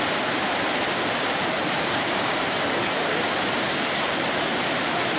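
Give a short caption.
Tidal rapids rushing steadily: a large standing wave of whitewater breaking without pause on an extra-large flood tide.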